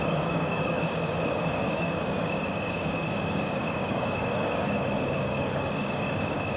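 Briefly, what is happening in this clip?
Crickets chirping faintly.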